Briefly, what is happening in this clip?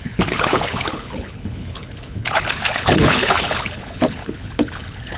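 Water splashing several times.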